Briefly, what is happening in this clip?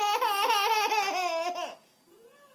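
Baby laughing in two long peals, each a quick run of high-pitched repeated 'ha' pulses.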